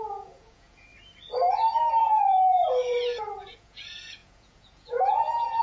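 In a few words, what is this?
canine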